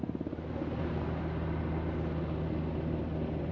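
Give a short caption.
UH-60 Black Hawk helicopter hovering, its rotor and turbine engines running steadily.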